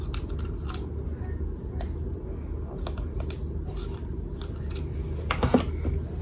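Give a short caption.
Scattered light plastic clicks and handling noises from a phone and its charger being handled and plugged in.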